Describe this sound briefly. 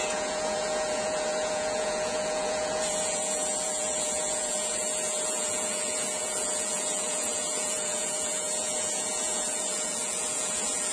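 Parkside PBTS 370 B2 belt-and-disc sander running steadily on its 370 W induction motor, with a vacuum extracting the dust, while a piece of fir is sanded on the 150 mm disc at a 45-degree angle.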